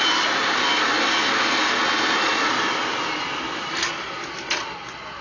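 Ridgid 300 pipe threading machine running, spinning the pipe while its reamer cuts the burr from the inside of the freshly cut end. The machine stops and winds down about halfway through, and a few sharp metal knocks follow near the end.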